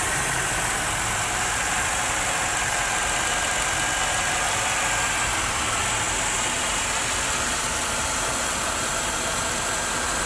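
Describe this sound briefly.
Mercedes-Benz M273 V8 engine idling steadily, running again after six years of standing unused.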